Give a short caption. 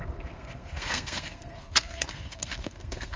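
Rough stones being pressed and set into wet mud mortar by gloved hands: faint, scattered scrapes, crunches and small knocks of stone on stone.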